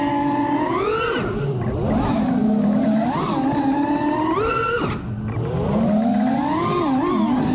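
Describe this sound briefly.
Brushless motors and propellers of a 5-inch FPV quadcopter (T-Motor F60 Pro IV, 1950 kV) whining in flight. The pitch swoops up and down constantly with the throttle, and it dips briefly in loudness a few times. Heard close up from the drone itself.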